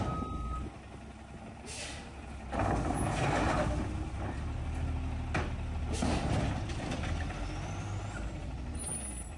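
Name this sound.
garbage truck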